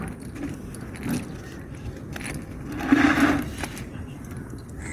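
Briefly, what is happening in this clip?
Weighted edge of a cast net clinking and scraping on asphalt as the net is gathered up, in scattered small clicks.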